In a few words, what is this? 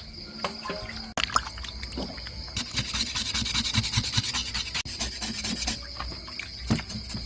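water splashing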